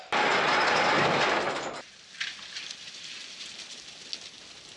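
A loud burst of rushing noise lasts under two seconds and cuts off suddenly. After it, a quieter bed of scattered light clicks and scuffs: a mob of sheep moving over dry dirt.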